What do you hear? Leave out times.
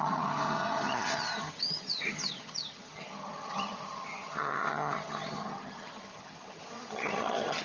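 Water buffalo lowing repeatedly: about six drawn-out calls, the first one long and wavering up and down in pitch, the later ones shorter.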